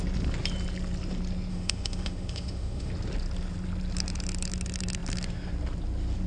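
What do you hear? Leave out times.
Fishing boat's engine running steadily with a constant low hum.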